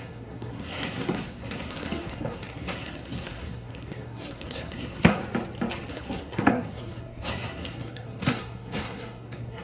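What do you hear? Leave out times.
Irregular crinkles, clicks and light knocks of hands handling a plastic zip-top bag and a plastic scoop.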